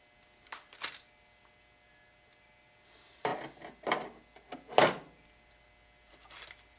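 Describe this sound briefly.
Small steel revolver parts clinking and rattling as they are dropped into the tank of an ultrasonic cleaner and a plastic parts basket.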